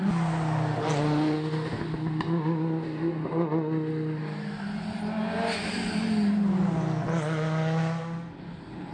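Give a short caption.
Audi Sport quattro S1 rally car's turbocharged five-cylinder engine driven hard past the microphone.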